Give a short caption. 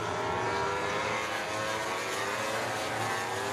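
MotoGP racing motorcycles' 1000 cc four-cylinder engines running at high revs as they pass through a corner. Several engine notes overlap, their pitch rising and falling as the riders shift and accelerate.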